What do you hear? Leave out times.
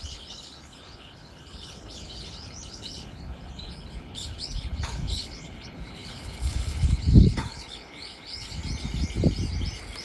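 Birds chirping over and over in the background. Low rustles and thumps break in at times.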